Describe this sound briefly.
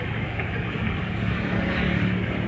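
A football being kicked.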